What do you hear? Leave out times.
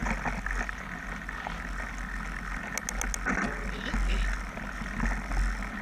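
Mountain bike riding fast down a dirt trail: wind buffeting the microphone, tyres rolling over dirt and leaves, and the bike rattling over bumps.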